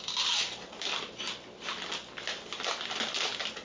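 Fresh pork rinds crunching as they are bitten and chewed, with the crinkle of the snack bag being handled: a run of short, irregular crackles.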